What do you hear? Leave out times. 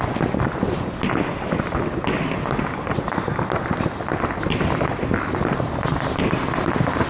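Many fireworks and firecrackers going off across a town at once: a dense, continuous crackle of bangs and pops.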